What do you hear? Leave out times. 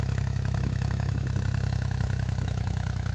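Mahindra 275 DI tractor's three-cylinder diesel engine running steadily while pulling a cultivator through dry soil.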